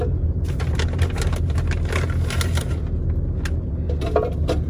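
Irregular light clicks and knocks as hands handle things on a shelf, over a steady low hum.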